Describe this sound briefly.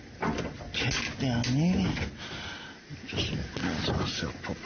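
Plastic bin bags and food packaging rustling and crinkling as they are pulled about and sorted in a dumpster.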